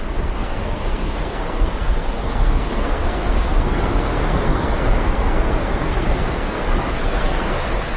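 Gentle Caribbean surf washing onto a sandy beach: a steady rushing that swells to a peak about three and a half to four and a half seconds in, over a low rumble.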